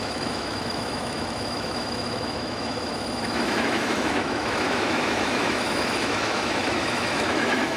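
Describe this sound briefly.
Antique vertical-boiler steam shovel at work: a steady mechanical noise from its steam engine and gearing.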